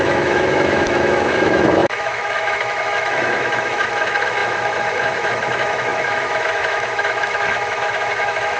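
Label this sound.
lathe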